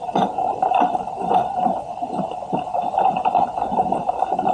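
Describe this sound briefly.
Muffled underwater sound picked up by a submerged Insta360 X3 camera: a steady dull rush with many scattered clicks and crackles.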